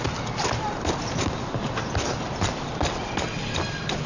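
Footsteps on a hard surface at a steady walking pace, about two to three crisp steps a second, some heel-and-toe pairs.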